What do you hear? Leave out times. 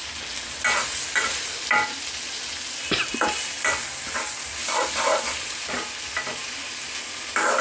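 A spatula scraping and knocking irregularly against a karai as a mash of fish, onion and green chilli is stirred and fried, over a steady low sizzle.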